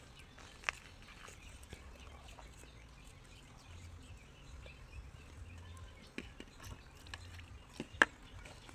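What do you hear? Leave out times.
Chickens clucking, with a few sharp knocks.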